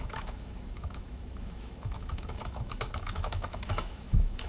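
Computer keyboard typing: a quick run of key clicks as a terminal command is typed, with one heavier low thump near the end.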